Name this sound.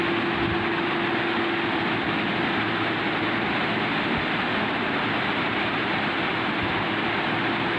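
background noise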